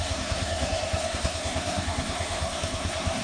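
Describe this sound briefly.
Sawmill band saw running steadily on its engine, with an even low pulsing and a steady whine over it, while a mahogany log is sawn into boards.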